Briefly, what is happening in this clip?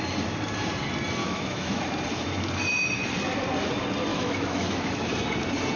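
OPP bag making machine running.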